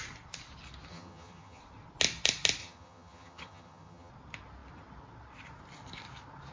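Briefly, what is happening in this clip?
Sharp clicks and snips from packaging being handled: a few single ones.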